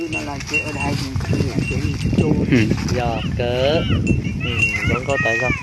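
Short pitched calls of farm animals mixed with voices, some rising and falling, over a low rumble of movement.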